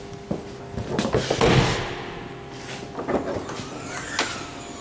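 A Mercedes-Benz Sprinter van's rear luggage compartment door being handled and opened: scattered clicks, one loud thump about one and a half seconds in, then a latch clicking and a faint high hiss as the door opens near the end.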